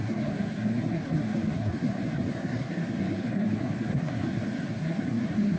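Steady low background noise with no distinct events, and a faint click about three and a half seconds in.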